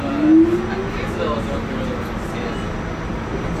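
Underground train running, a steady loud rumble heard from inside the carriage, with voices over it. A voice rises in pitch about half a second in, the loudest moment.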